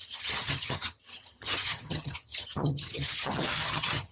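Protective plastic film being peeled off a new resin 3D printer in several long pulls, each a noisy rasp with short breaks between.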